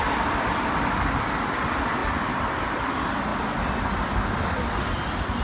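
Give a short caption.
Steady urban traffic noise: the even rush of passing cars with a low rumble underneath.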